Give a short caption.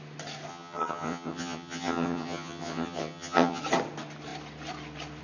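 Metal spatula scraping and stirring thick masala paste around an aluminium kadai: irregular scrapes and clatters against the pan.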